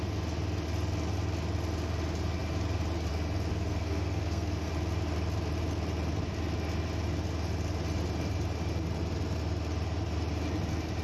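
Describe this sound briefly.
Farm tractor's diesel engine running steadily at road speed, a loud continuous low drone heard from the driver's seat.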